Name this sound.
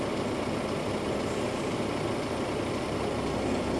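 truck engine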